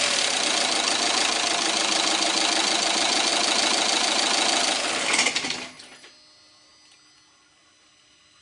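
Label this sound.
diesel engine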